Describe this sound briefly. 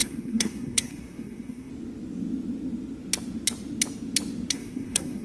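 Steel striker glancing off a flint in quick strikes, each a sharp high click.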